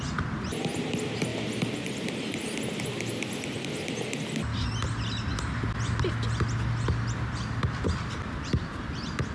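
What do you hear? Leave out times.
A soccer ball being juggled.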